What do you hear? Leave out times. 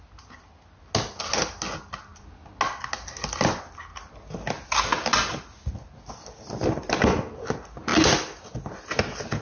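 Cardboard packaging being unpacked by hand: a utility knife slicing packing tape, cardboard flaps and inserts scraping, rustling and tearing, with irregular clicks.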